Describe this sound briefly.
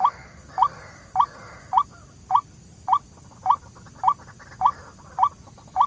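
White-breasted waterhen call.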